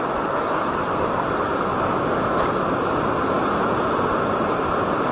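Steady roar of surf breaking on the beach, with a low rumble of wind on the microphone.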